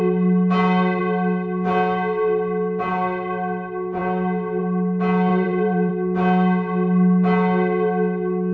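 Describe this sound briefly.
Church bells of the Martinskirche ringing, swung in the tower.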